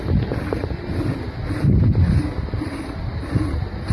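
Wind buffeting the microphone in uneven gusts, loudest about two seconds in.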